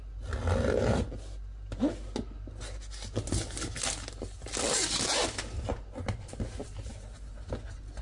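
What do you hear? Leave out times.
A drone's retail packaging being opened by hand: tearing and crinkling of wrap and cardboard with many small clicks.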